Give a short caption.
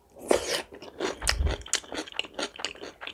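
Close-miked eating: a person biting and chewing butter naan with creamy butter chicken, a dense run of small wet mouth clicks and crunches.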